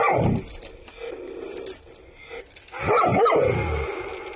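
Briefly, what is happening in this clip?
Cane Corso puppy play-barking at a toy, about eight sharp barks spread out singly and in pairs.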